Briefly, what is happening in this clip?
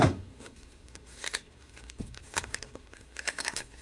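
Plastic layers of a Z-Penrose puzzle cube being turned by hand, clicking and rattling in short irregular runs.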